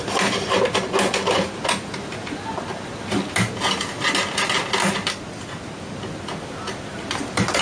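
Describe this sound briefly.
Screwdriver working out the screws on the metal module cases of a vintage avionics rack: irregular runs of sharp metallic clicks and scrapes, in three bursts with short quiet gaps between.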